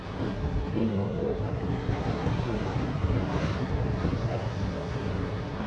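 Sea waves breaking against rocks and washing back in foam, a steady loud roar of surf. Wind is buffeting the microphone.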